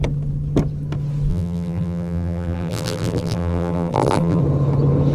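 Sharp clicks and knocks of a flounder being handled and laid on a plastic measuring board on a kayak deck, over a steady low hum, the trolling motor holding the kayak in place on spot-lock.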